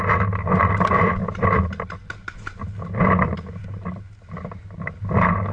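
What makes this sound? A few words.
paintball marker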